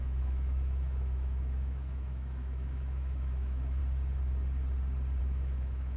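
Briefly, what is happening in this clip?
Small fishing boat's engine running steadily at low speed.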